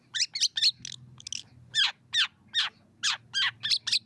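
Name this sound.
shrike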